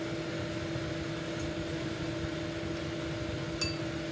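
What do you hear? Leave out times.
Steady hum of a kitchen appliance's fan motor.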